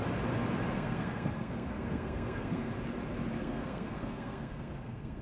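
Steady hum and rushing noise of a Shinkansen train standing at the platform before departure, its onboard equipment and air conditioning running, with a faint steady high tone and a few light clicks.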